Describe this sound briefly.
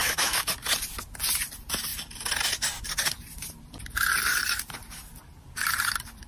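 Close-up paper sounds: a large paper sticker handled and pressed down onto a grid notebook page with the fingers, in a run of short scraping and crackling strokes.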